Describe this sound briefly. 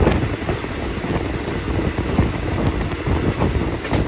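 Wind buffeting the microphone out of the window of a moving passenger train, over the steady rumble of the train running on the rails.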